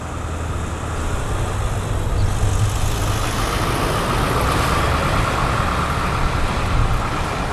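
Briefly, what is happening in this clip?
A car drives past on the road beside the harbor.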